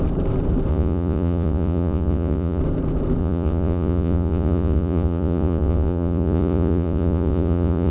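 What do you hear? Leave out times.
Weight-shift microlight trike's engine and propeller running steadily at cruise power in flight, with wind rushing over the microphone.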